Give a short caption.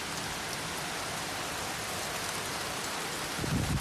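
Steady rain falling, an even hiss.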